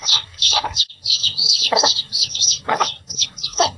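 Day-old chicks peeping continuously in short, high chirps, several a second. In the second half, a hen clucks three times, about a second apart.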